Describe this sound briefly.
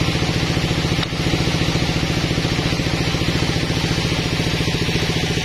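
Sawmill log saw and its drive motor running steadily: an unchanging machine drone with a low hum and a hiss.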